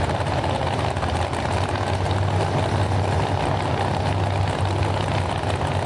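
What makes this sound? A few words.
race car engine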